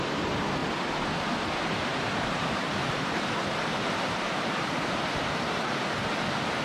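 Mountain creek rushing steadily over rocky riffles: an even, unbroken water noise.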